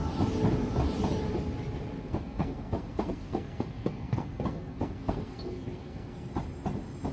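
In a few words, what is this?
train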